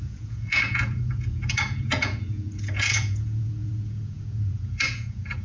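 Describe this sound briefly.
Scattered metal clicks and taps as the new ball joint's bolt and hardware are handled and fitted by hand.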